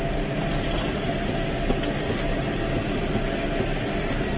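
Fendt 310 tractor's diesel engine running steadily, heard from inside the cab as the tractor drives slowly along a rough field track.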